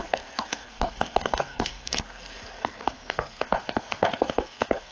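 Stylus tapping and clicking against a tablet surface as equations are handwritten: a run of quiet, irregular clicks, several a second.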